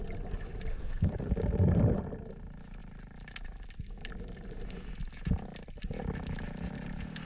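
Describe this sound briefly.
Muffled sloshing and rumbling of seawater around a camera at or just under the surface.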